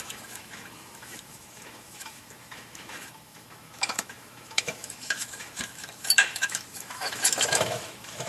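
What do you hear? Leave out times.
Small metal hardware clinking and clicking as a shim, washer and bolt are worked into a bump-stop bracket by hand. The clinks come irregularly, with a few sharper metallic taps among light rattles.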